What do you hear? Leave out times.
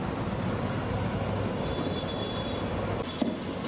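Onions frying in oil in a large aluminium pot over a gas burner: a steady sizzle and burner noise, with a few sharp knocks of utensils against the pot.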